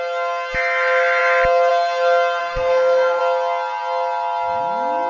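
Mock Emergency Alert System alert audio over a civil defense siren. Steady layered siren tones are cut by short bright tone bursts with clicks, a steady two-tone alert tone joins about two and a half seconds in, and a siren starts winding up, rising in pitch, near the end.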